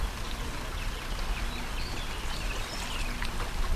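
Open-water ambience around a small boat: an uneven low rumble of wind and lapping water, with a few faint high bird chirps.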